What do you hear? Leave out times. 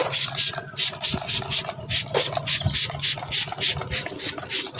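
Trigger spray bottle squirting liquid onto a cow's hoof in quick hissing squirts.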